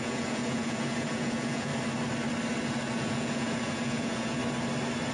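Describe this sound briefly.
1988 Mori Seiki MH50 horizontal machining centre running with its head feeding slowly along the Y axis: a steady mechanical hum with a constant low tone.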